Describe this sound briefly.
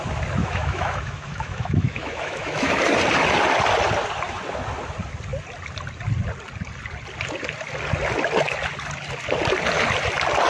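Ocean surf.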